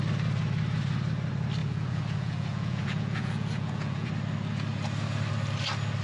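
Porsche 911 (996) flat-six engine idling steadily at operating temperature, its radiator cooling fans not yet switched on. A light click about five and a half seconds in.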